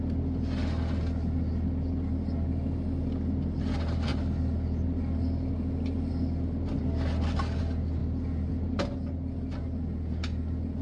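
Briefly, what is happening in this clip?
Bobcat E26 mini excavator's diesel engine running steadily, heard from the operator's seat.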